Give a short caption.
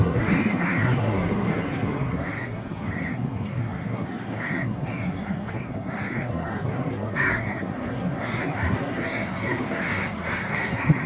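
Birds calling over and over in short, harsh calls, many birds at once, over a steady low rush of surf.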